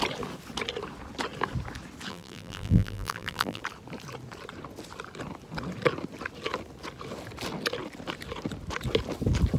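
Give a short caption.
Alpacas and a dog crunching raw carrot pieces fed from the hand, close to the microphone: a run of irregular crisp crunches and chewing, with an occasional dull thump.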